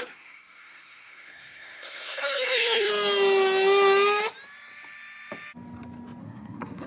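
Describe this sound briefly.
Oscillating multi-tool cutting out rotted wood, run in three bursts, its whine wavering and dipping in pitch as the blade bites. A few sharp knocks come just before the third burst.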